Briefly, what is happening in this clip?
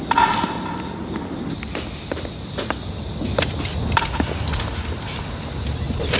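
Footsteps and a door knocking in a wooden corridor: a few scattered knocks over a quiet steady hiss.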